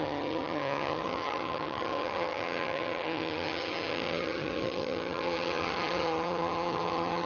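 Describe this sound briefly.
Farmall classic modified pulling tractor's engine at full throttle hauling the weight sled.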